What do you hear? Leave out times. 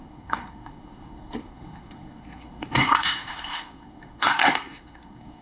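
Glitter, sequins and small plastic beads being shaken and poured into glass baking dishes.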